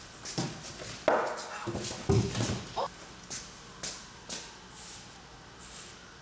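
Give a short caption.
Knocks, thumps and scrapes of a large plywood sheet being picked up and handled by two people.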